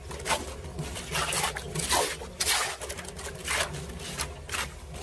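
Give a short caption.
Irregular splashes and scrapes as debris is raked by hand from a flooded street drain grate and handled in the water.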